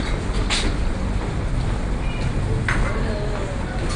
Wang Yi Ma Nong, Shanghai - in the old alley
Walking through in the old alley inside, Walking in the narrow old residential shuttle, Binaural recording, Zoom H6+ Soundman OKM II